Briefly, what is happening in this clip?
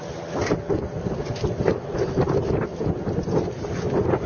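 Wind buffeting the microphone over choppy water by a small boat.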